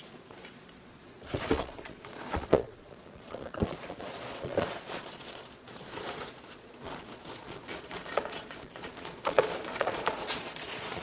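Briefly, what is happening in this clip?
Dry cereal pouring from plastic liner bags into a stainless steel mixing bowl, pattering against the metal, with the plastic bags crinkling. Several sharp knocks stand out, about five across the stretch.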